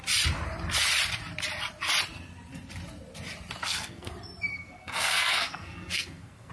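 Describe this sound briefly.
Close handling and rustling noise: several short, hissy rustling bursts over a low rumble.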